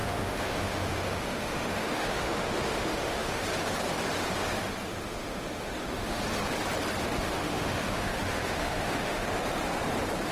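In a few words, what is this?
rushing noise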